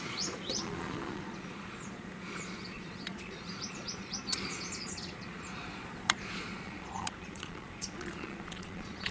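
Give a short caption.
Small birds chirping.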